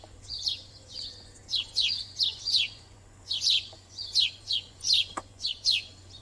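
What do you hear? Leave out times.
Small bird chirping in quick, repeated short chirps, each one falling in pitch, with a few brief pauses, over a steady low hum.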